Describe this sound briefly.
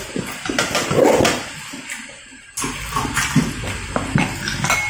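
Eating at the table: a spoon and chopsticks clicking against a ceramic noodle bowl at irregular moments, with mouth sounds of chewing noodles in between.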